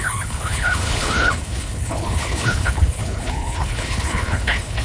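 Chickens clucking, a series of short calls scattered through, with a single knock about three seconds in.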